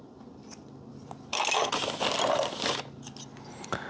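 Plastic packaging crinkling and rustling for about a second and a half in the middle as small circuit-board adapters are handled over bubble wrap and a zip-lock bag, followed by a single light click near the end.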